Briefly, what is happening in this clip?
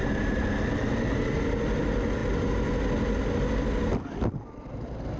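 The electric motor and drivetrain of a small autonomous RC car whine steadily, with tyre noise on carpet, as heard from a camera mounted on the car.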